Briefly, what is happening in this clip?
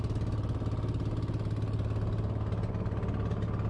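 Fishing boat's diesel engine running steadily at a constant speed, a loud even hum.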